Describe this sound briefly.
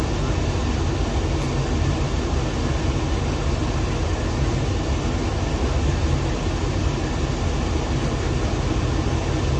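Steady low engine and road rumble heard from inside a vehicle's cab.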